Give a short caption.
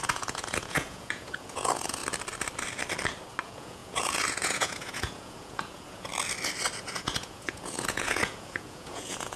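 Hans Karlsson spoon knife (a hook knife) cutting shavings from the bowl of a fresh maple spoon.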